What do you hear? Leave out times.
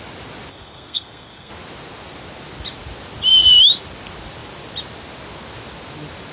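A bird calling.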